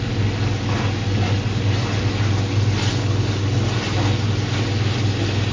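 Chicken thighs sizzling in a frying pan as they brown in oil and pan juices once the braising water has boiled off, with a few light taps of a utensil turning the pieces.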